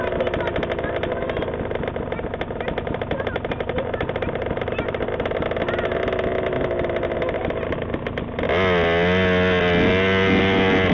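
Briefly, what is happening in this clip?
KTM 50 two-stroke dirt bike engine running at low revs.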